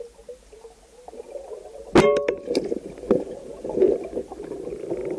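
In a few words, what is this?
speargun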